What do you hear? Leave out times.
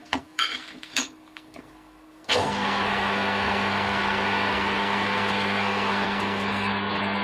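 Metal-working lathe being set up: scattered metal clinks and knocks of tooling and the workpiece being handled, over a low steady hum.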